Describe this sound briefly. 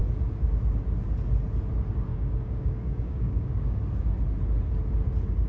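Steady low rumble of the ferry's engines and hull under way, heard from inside the passenger cabin.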